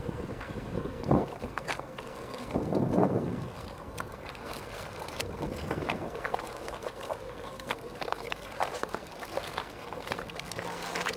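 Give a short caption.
Jet ski engine running at a steady pitch, with wind buffeting the microphone in irregular loud rushes.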